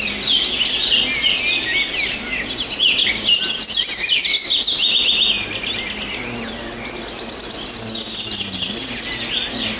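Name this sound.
songbird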